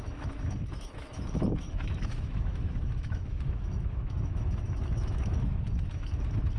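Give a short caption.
Wind buffeting the microphone over the rattle and clatter of a mountain bike descending a rough trail.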